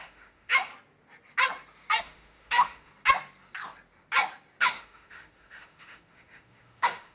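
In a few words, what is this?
dog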